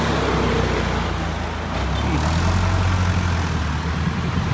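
Motor vehicle engine running close by: a steady, loud low rumble of street traffic.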